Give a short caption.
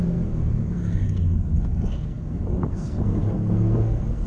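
Alfa Romeo Giulia Quadrifoglio's twin-turbo V6 heard from inside the cabin. It revs up and drops back over and over as the car accelerates and slows through a run of bends, over steady road and tyre noise.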